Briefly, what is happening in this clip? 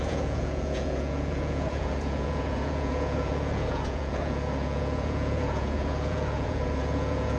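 Branson 4520 compact tractor's diesel engine running steadily under load as it pulls a box blade through dirt, its pitch level throughout.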